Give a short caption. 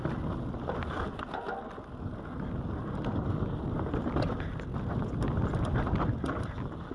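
Mountain bike rolling fast down a rocky dirt singletrack, heard from a body-mounted action camera. Wind buffets the microphone over the tyres' rumble on dirt and the bike's rattles and knocks over rocks.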